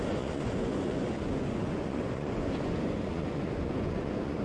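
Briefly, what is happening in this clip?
Surf breaking on the shore: a steady wash of waves with wind rumbling on the microphone, swelling louder several times as waves break.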